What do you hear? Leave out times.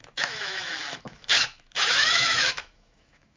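Cordless driver running screws in.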